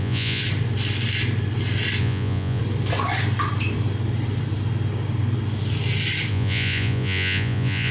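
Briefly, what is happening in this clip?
Mühle R89 safety razor scraping through lathered stubble in short, faint strokes.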